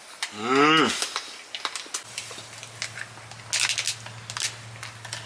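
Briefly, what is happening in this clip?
Crinkling and clicking of a clear plastic snack wrapper being handled, mixed with crunchy bites and chewing of a chocolate-coated snack.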